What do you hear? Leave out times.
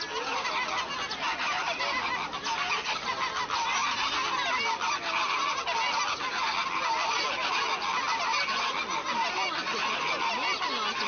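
A large flock of flamingos honking, many short calls overlapping into a continuous din.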